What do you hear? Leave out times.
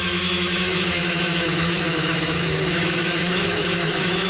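The three brushless motors and propellers of an X900 tricopter running in flight, a steady whine over rushing noise.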